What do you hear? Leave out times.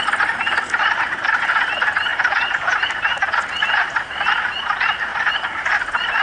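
Wood frog chorus: many frogs calling at once in a dense, continuous mass of short, overlapping clucking calls.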